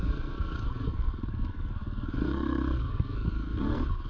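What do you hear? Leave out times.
Dirt bike engine running as it climbs a rocky trail, its revs rising and falling with the throttle several times, with short clattering knocks as the bike rides over the stones.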